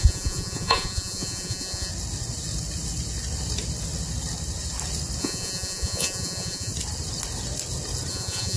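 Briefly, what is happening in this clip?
Fish frying in a pan over a wood fire: a faint, steady sizzle, broken by a few sharp clicks.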